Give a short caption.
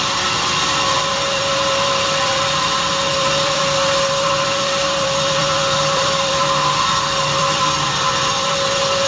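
Sawmill band saw blade cutting lengthwise through a teak log, a steady sawing noise with the mill machinery running.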